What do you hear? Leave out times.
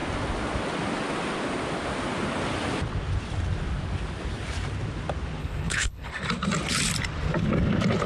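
Steady rush of fast water from a big set of river falls.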